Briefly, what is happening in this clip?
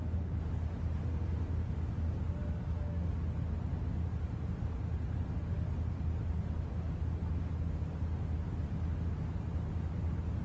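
Passenger ferry's engine running steadily under way, a low drone over the rush of water and wind.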